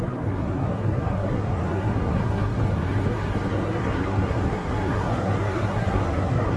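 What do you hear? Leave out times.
Steady low vehicle rumble with a faint steady hum, growing gradually louder.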